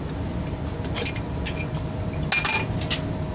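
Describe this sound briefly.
Scattered metallic clinks and ticks of brass fittings as a water heater's temperature-and-pressure relief valve is unscrewed from the tank, over a steady low hum.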